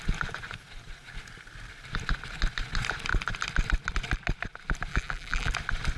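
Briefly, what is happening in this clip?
Giant mountain bike riding fast down a dirt forest trail: tyres rumbling on the dirt, with dense, irregular rattling and knocking from the bike over roots and bumps.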